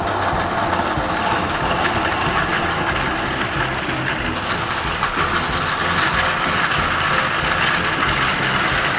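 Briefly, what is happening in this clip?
Battery-powered Plarail toy train running on plastic track: the small electric motor whirring.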